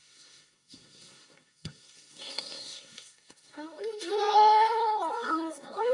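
A child singing wordlessly in long, wavering notes, starting about three and a half seconds in. Before that there are only a few faint clicks.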